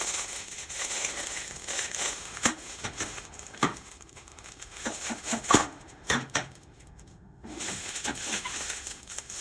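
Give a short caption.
Clear plastic packaging bags crinkling and tearing in irregular bursts as they are opened and pulled off the parts of a mini tripod table, with a few sharp knocks.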